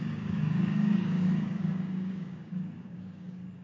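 A low rumble that is loudest about a second in and then fades away.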